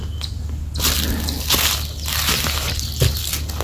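Footsteps on dry fallen leaves: a few uneven crunching steps through leaf litter.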